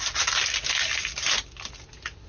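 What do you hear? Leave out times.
A Pokémon Brilliant Stars booster pack's foil wrapper being crinkled and torn open.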